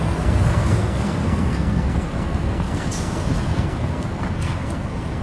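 Wind buffeting the microphone over a steady rumble of traffic on wet pavement, with a few brief hissy spatters.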